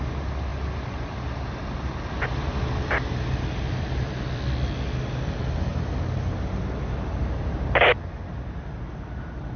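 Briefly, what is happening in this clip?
Fire engine and ambulance engines idling with a steady low rumble.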